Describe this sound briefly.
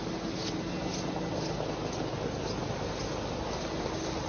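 Steady low drone of a distant engine, which the uploader takes for a snowplow.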